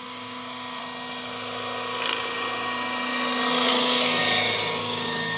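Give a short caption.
Align T-Rex 600 radio-controlled helicopter in flight: a steady whine of its motor and rotor blades that swells and eases several times as it manoeuvres nearer and farther.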